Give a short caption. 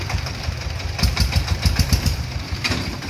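Single-cylinder diesel engine of a three-wheeled tractor dump truck running with a rapid, even knocking beat.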